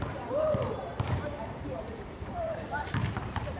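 A volleyball being struck by players' hands and forearms, a few sharp slaps spaced irregularly, with short shouted calls between the hits.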